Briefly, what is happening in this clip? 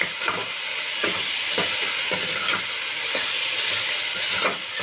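Steel spoon scraping and knocking against an aluminium pressure cooker while stirring vegetables frying in oil.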